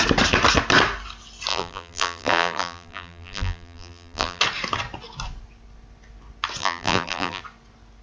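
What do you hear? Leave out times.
Tarot or oracle cards being shuffled and handled on a table.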